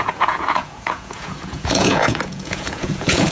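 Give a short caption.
Hands working pliers on the metal rivet posts of a faux-leather planner cover: scattered clicks and rustling of the cover, with a few sharper knocks.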